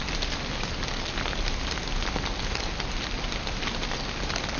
Steinbachtal, rain, WLD
Steinbachtal, standing under a bush, rain, WLD
Germany, 18 July 2011, 11:54